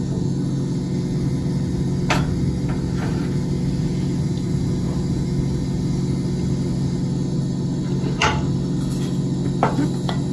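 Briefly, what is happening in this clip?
Wooden spoon stirring in a copper saucepan, making scattered light clicks and knocks against the pan.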